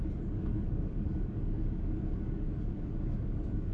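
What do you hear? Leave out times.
Steady cabin drone of a Boeing 777-300ER climbing after takeoff: its GE90-115B engines at climb power and the rush of air past the fuselage, heard from a window seat, with a low hum and a few faint steady tones.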